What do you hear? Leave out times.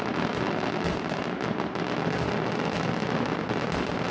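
Daytime fireworks: a dense, unbroken barrage of rapid bangs and crackling from a ground-level battery of firecrackers and small shells.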